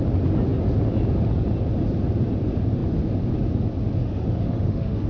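Airbus A320-214 cabin noise during the landing rollout, heard from the rearmost row: a steady, loud, low rumble of the CFM56 engines and the landing gear rolling on the runway.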